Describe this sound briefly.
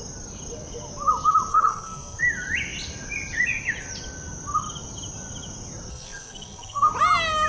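Several birds chirping in short, scattered calls over a steady high-pitched hiss.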